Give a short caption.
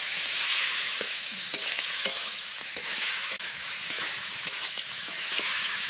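Chicken pieces sizzling in a metal kadai over a wood fire, with a metal spatula scraping and stirring through them in irregular strokes.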